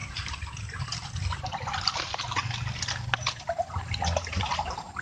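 Muddy water squelching, dripping and trickling as a hand and arm work deep in a flooded eel burrow in soft mud, with many small wet clicks and crackles.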